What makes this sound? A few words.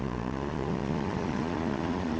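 backhoe loader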